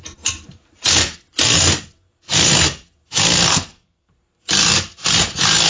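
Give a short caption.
Cordless Makita impact driver hammering in about seven short bursts, turning a bearing puller's forcing screw to push a tight, stuck bearing out of a snowmobile skid idler wheel. Before the bursts, light clicks and knocks as the puller is handled.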